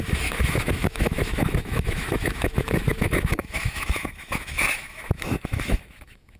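Handling noise from a helmet-mounted action camera being pulled off its mount and turned around: a rapid, irregular string of knocks and scrapes on the camera housing. It thins out and stops about five and a half seconds in.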